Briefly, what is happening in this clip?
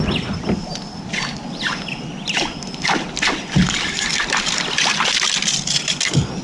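Water sloshing and lapping around a kayak, with scattered sharp knocks and clicks of fishing gear being handled on the hull.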